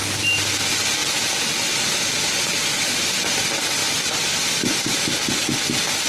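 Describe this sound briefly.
Beef tenderloin steak searing in a smoking-hot frying pan: a steady sizzle.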